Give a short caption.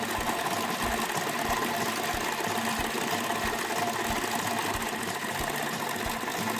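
Electric domestic sewing machine running steadily as it stitches a seam through knit sock fabric.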